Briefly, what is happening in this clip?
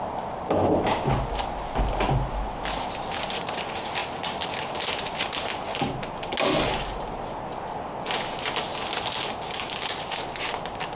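Hands-on work fitting fiberglass batt insulation between wooden floor joists: rustling handling noise and scattered sharp clicks and knocks.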